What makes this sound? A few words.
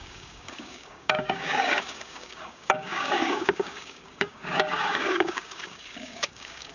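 spatula stirring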